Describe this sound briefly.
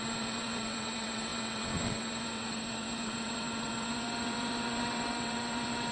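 Hubsan Spyhawk RC plane's electric motor and propeller whining steadily in flight, heard through the onboard Mobius camera's microphone over a rush of air.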